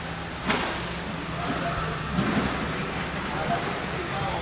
Mitropoli, Corfu, Greece - Mitropoli Square - Πλατεία Μητρόπολης
Locals are talking while street constructions are taking place near them.
Kerkira, Greece, 1 April 2019